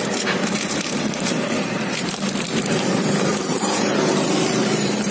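Clear plastic shrink-wrap crinkling and crackling as it is peeled off the cap of a motor-oil bottle, over a steady low hum.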